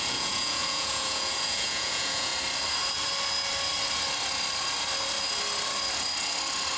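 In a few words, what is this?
RC helicopter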